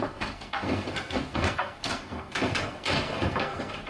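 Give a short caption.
Clear plastic refrigerator crisper drawers being slid onto their rails and pushed home: an irregular clatter of plastic knocks and sliding scrapes.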